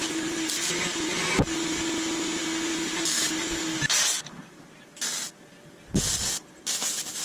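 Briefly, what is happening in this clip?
A motor-driven power tool running steadily with a hum and a rough grinding hiss.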